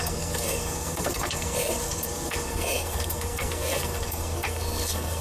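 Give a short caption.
Light, irregular clicks and clinks of metal parts being handled in a truck's front suspension while an air bag is fitted, over a steady low hum.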